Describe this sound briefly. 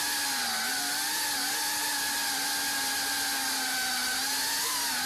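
FPV drone's brushless motors whining steadily over a rushing hiss.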